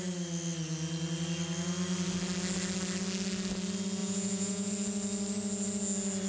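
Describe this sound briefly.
Drone's motors and propellers buzzing steadily close to the onboard camera, a pitched hum that wavers slightly as the drone climbs.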